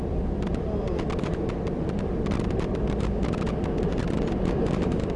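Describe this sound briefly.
A bus driving at steady speed, heard from inside the cabin: a constant engine and road rumble with a low hum, and frequent small rattles and clicks.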